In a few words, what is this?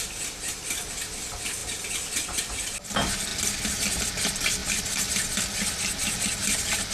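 chopping and stirring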